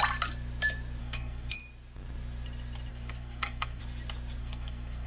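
Light clinks and taps of a paintbrush against the plastic watercolor tray and water container while watercolor paint is picked up and mixed, a handful of short sharp knocks over a steady low hum.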